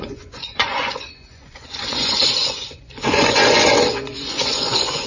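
Light metallic clinks and scraping as steel planetary gear parts are worked into place by hand inside a 700R4 automatic transmission case, with a sharp click about half a second in.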